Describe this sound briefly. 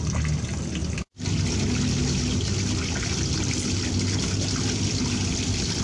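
Stream water running and trickling steadily.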